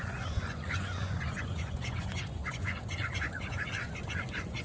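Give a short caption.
A flock of ducks quacking and chattering steadily, many short calls overlapping, while they feed.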